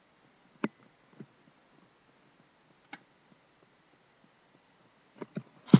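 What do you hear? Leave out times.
Camera handling noise: a few faint isolated clicks.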